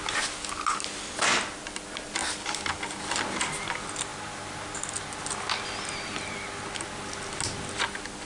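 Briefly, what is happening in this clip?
Scattered small clicks and ticks of thin stranded wires and fingers working against a plastic screw-terminal block on a model locomotive's sound decoder.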